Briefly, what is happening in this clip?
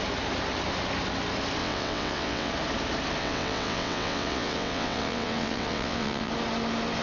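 Inside a 1988 Ikarus 280.03 articulated bus under way: the diesel engine runs under a steady din of road noise, and the body and fittings rattle.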